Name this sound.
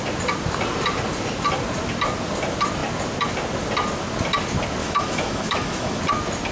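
wall clock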